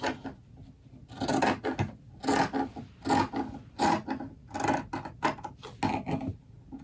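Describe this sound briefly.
Dressmaker's shears cutting through fabric.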